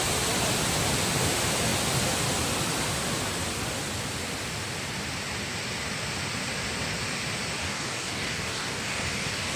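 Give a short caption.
High-volume waterfall, several streams plunging into a churning pool.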